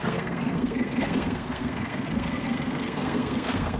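A boat's engine idling steadily, mixed with wind and sea noise.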